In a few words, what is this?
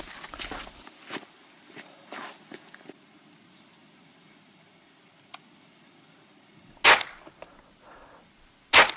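gunshot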